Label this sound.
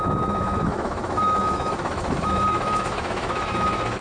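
dump truck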